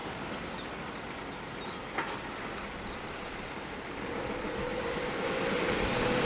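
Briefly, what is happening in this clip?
Outdoor lakeside ambience.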